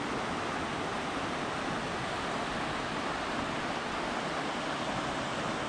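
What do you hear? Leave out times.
Water from a waterfall and rapids rushing over rocks, a steady wash of noise.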